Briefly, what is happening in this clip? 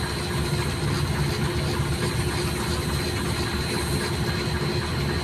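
Heavy diesel engine idling steadily: an even low rumble with a faint steady whine above it.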